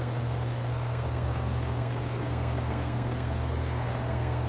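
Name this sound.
insects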